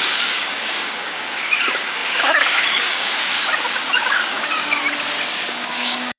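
Outdoor background hiss with scattered faint, short high squeaks. It cuts off suddenly near the end.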